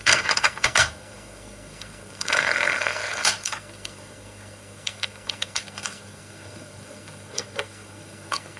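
A cassette is handled and loaded into a Sony Walkman portable cassette recorder. A quick run of plastic clicks and clacks comes first, then a brief rustle and a single sharp snap about three seconds in, then scattered lighter clicks.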